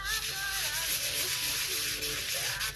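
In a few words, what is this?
paper rubbing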